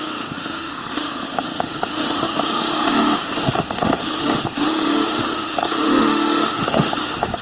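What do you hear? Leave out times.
A small vehicle engine running, its speed rising and falling, with rattling and crackling clicks throughout.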